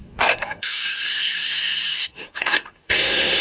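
Small plastic clicks as a toothbrush is taken from a wall-mounted holder, with a short steady hiss between them. About two and a half seconds in, water starts running from a bathroom faucet onto hands: a loud, steady splashing hiss.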